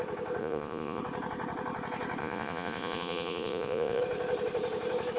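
An engine running steadily at an even idle, with a constant hum.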